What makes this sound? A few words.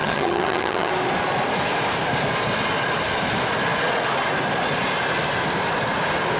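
passenger train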